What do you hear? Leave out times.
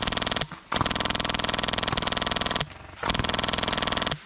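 Airsoft M60 electric support gun firing on full auto, a fast, even rattle in four bursts.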